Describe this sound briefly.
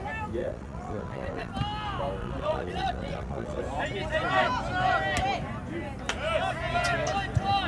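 Shouting voices carrying across an outdoor soccer field, many short calls over background crowd chatter.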